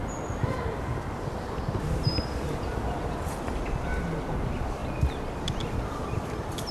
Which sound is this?
Soundscapes > Nature
20250312 Collserola Bird
Bird, Collserola, Nature